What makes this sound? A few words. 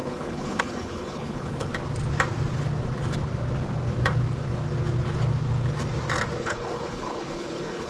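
hand work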